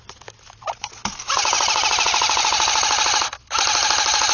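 AK-style airsoft rifle firing on full auto: a burst of about two seconds starting one and a half seconds in, a brief break, then a second burst of about a second.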